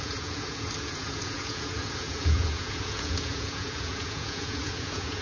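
Buttered rice pilaf sizzling in a pot on the stove: a steady crackling hiss, with a soft low knock about two and a half seconds in.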